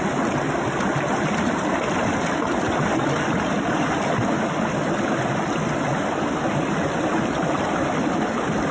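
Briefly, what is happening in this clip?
Shallow creek water running and trickling over rocks as a steady rushing wash.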